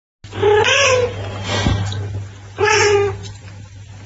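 Bengal cat meowing twice, two drawn-out meows about two seconds apart, with a third starting at the very end.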